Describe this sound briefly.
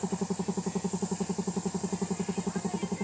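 Small piston air compressor running steadily with a rapid, even pulse, supplying air to a paint spray gun.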